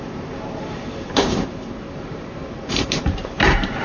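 A few short knocks and bumps of things being handled on a tabletop, one about one and a half seconds in and a quick cluster near the end, the last the loudest.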